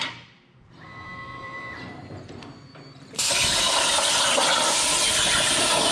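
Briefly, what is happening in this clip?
Plasma torch of a CNC plasma table cutting aluminium diamond plate.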